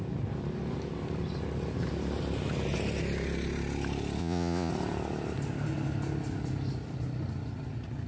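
Street traffic, with a motor vehicle passing close by: its engine and tyre noise swell to a peak about three and a half seconds in and then fade away.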